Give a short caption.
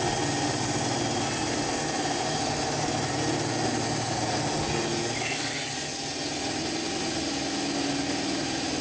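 Band sawmill running steadily, its band blade sawing lengthwise through a pear log: a constant mechanical hum with hiss, no pauses.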